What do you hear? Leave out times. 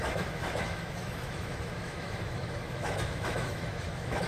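VL80S electric locomotive rolling slowly past.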